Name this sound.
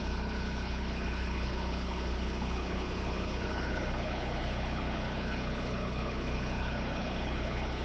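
generator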